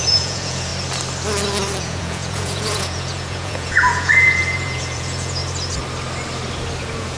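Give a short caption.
A bee buzzing steadily around a flower, with short high chirps a few times.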